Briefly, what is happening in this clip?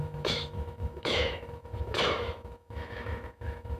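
Handfuls of soil dropped into the bed of a plastic toy dump truck: four short pours.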